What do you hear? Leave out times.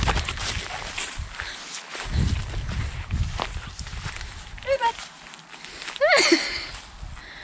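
Footsteps and rustling through grass and garden plants as someone walks and runs, with bursts of low rumble on the microphone.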